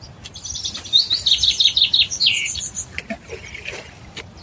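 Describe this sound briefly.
A songbird singing.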